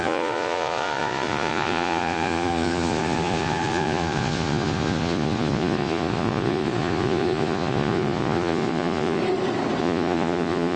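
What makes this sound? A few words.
freight train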